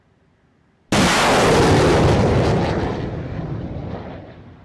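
An M142 HIMARS rocket launch: a sudden loud blast about a second in, then the rocket motor's roar, which holds for a moment and fades away over about three seconds.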